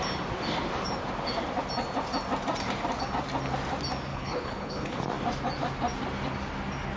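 Chicken clucking: two runs of quick, short clucks, one from about a second and a half to two and a half seconds in and another near the end.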